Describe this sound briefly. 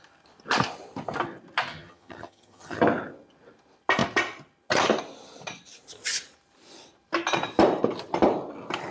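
Ford Model T rear axle housing being wrenched and wiggled off the differential: a string of irregular metal clanks and scrapes as the cast housing, gears and axle shaft knock together while it hangs up.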